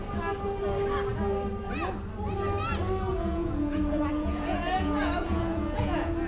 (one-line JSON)
{"title": "Buskers, Tewkesbury, Gloucestershire, UK - Buskers", "date": "2020-05-15 14:18:00", "description": "A singer and a sax player recorded while walking through the narrow shopping precinct in Tewkesbury town centre. 2 x Sennheiser MKH 8020s", "latitude": "52.00", "longitude": "-2.16", "altitude": "18", "timezone": "Europe/London"}